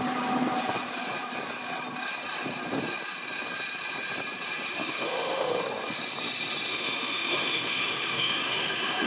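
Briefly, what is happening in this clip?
Lathe tool cutting a spinning wooden blank on a Burt wood lathe: a continuous scraping, rasping hiss of wood being turned, over the lathe's steady hum.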